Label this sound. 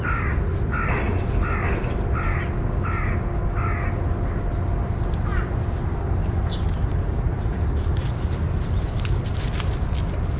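crow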